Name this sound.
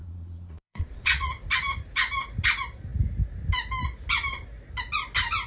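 pet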